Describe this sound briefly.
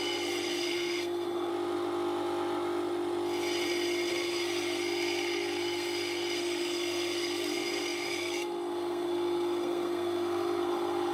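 Bench grinder running with a steady hum while a small hardened steel cutter tooth is sharpened against its wheel.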